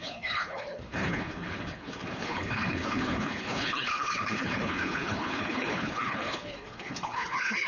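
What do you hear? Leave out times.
A baby's short, scattered vocal sounds.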